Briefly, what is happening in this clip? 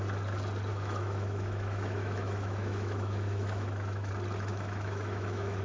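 Electric motor running at a constant speed: a steady low hum with fainter higher tones over a light mechanical rush.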